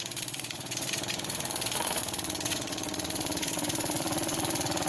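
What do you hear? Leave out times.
Wilesco toy steam engine running steadily, its single cylinder giving a fast even chuffing over a hiss of steam. It is an old engine whose piston, the owner says, is worn.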